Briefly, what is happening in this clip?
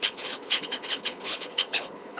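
Rental drum-type sewer snake machine with an 18-inch drum running, its steel cable being pulled back out of the sewer line. The cable makes a dense, rapid clatter of clicks and scraping over the machine's steady motor hum.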